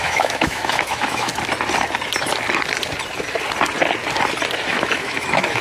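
Irregular crunching and knocking steps on dry, stony soil, several a second: a pair of oxen pulling a wooden plough, with men walking beside them.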